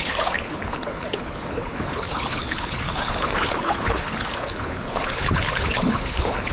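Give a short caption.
Shallow stream water running over riffles, a steady rushing wash.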